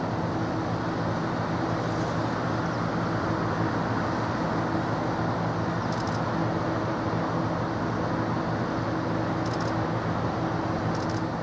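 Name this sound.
engine drone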